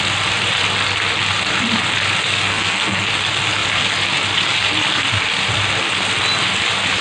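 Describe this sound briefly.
Lamb shoulder pieces sizzling in hot oil in a grill pan.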